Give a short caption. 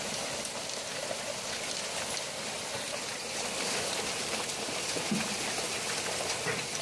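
Heavy hailstorm: hail and rain pelting down in a steady, dense hiss, with frequent sharp clicks of individual hailstones striking.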